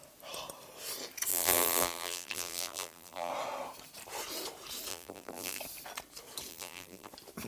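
A man slurping udon noodles and chewing, in several short noisy slurps and bites.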